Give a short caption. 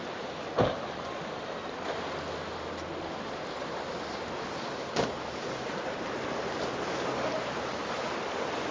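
Rough inlet water and wind.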